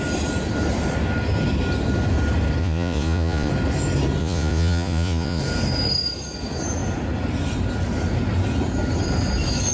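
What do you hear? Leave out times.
Double-stack intermodal well cars rolling past: a steady low rumble of steel wheels on rail, with a thin steady wheel squeal and short high squeaks over it.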